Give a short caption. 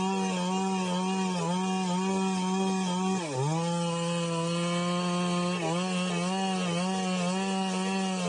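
Stihl MS 382 two-stroke chainsaw running at full throttle while ripping a log along its length.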